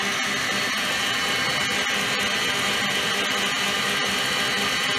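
KitchenAid stand mixer running steadily, its motor whining as the wire whisk whips body butter in the steel bowl.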